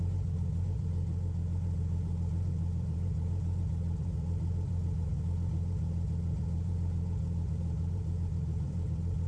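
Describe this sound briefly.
The Regal's engine exhaust running at a steady idle: a loud, deep, even drone that does not change in pitch or level.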